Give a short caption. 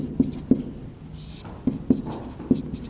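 Hand writing during a lecture.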